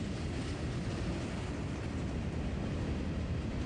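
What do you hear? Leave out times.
Mixed freight train of hopper, tank and box cars rolling past close by, steel wheels clattering over the rail joints in a steady, loud rumble.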